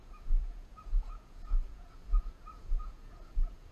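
Walking footsteps through tall grass, picked up as a low thump on each step, about one every 0.6 s. A faint high chirping note repeats in the background.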